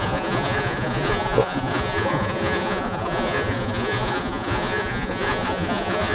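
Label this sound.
printer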